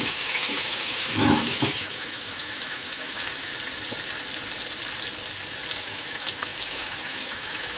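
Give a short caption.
Burger patties sizzling in a hot ridged griddle pan, a steady hiss broken by short clicks and scrapes of tongs and a fork on the pan as the burgers are turned.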